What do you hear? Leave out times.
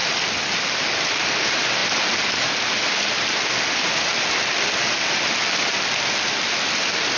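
Heavy rain pouring down on tree foliage in strong wind: a dense, steady hiss.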